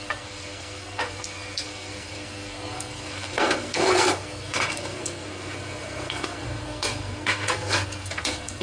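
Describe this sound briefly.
Metal spatula scraping and clinking against a wok while lifting out frying food, over a low sizzle of oil.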